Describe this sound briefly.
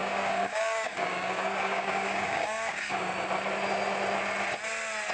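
Hand immersion blender running at top speed in a tall beaker, emulsifying egg, oil and mustard into thick mayonnaise.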